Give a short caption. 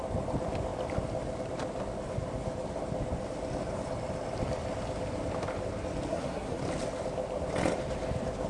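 A boat engine running steadily, a constant two-note hum.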